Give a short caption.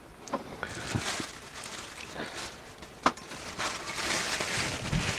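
Clear plastic bag rustling and crinkling as a vacuum pump is pulled out of it.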